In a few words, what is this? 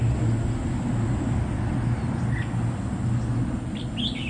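bulbul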